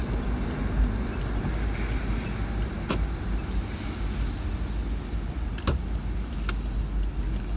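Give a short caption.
Low, steady rumble of a car driving slowly in traffic, heard from inside the cabin. A few sharp clicks and taps come through.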